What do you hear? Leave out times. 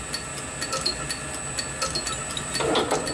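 Vintage metalworking lathe running, with a steady hum and a regular ticking.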